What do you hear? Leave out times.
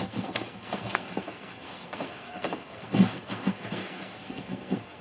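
Microfiber cloth rubbing and wiping over the finished top of an unstrung Seagull S6 acoustic guitar, an irregular rustle with a few soft knocks of handling against the body.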